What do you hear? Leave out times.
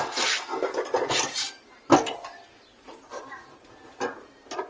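Metal parts of a top-load washing machine's transmission being handled and fitted by hand, around a freshly greased tube that is being pushed into place.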